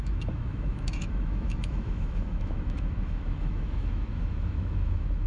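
A few light metallic clinks in the first half as a hydraulic hose coupler is threaded onto the port of a hand-held hydraulic cylinder, over a steady low rumble.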